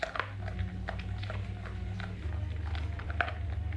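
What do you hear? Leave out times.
American Pit Bull Terrier gnawing and crunching a raw, meaty bone.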